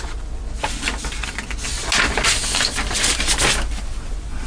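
Printed paper sheets being handled and leafed through: an uneven run of rustles and small taps.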